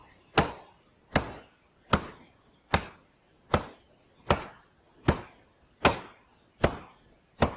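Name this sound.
hammer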